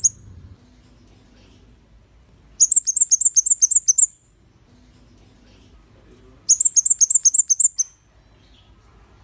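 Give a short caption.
Scarlet-backed flowerpecker (kemade kepala merah) singing.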